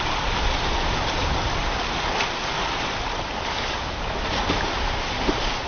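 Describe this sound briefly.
Steady wind buffeting the microphone over surf and breaking waves, with the low drone of boat engines mixed in.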